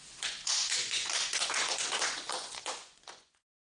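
Audience clapping, beginning about half a second in, then cut off suddenly just after three seconds.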